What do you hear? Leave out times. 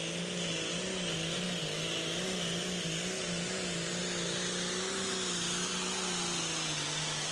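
New Holland light limited super stock pulling tractor's diesel engine running flat out under load, its pitch wavering up and down throughout.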